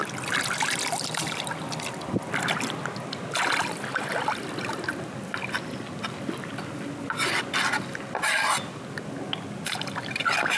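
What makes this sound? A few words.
water splashing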